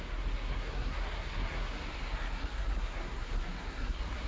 cologne, an sankt agatha, parkhaus
parkhausbetrieb, nachmittags - anfahrende fahrzeuge, quietschen der reifen auf glattem belag, eine entfernte hupe
soundmap nrw:
social ambiences/ listen to the people - in & outdoor nearfield recordings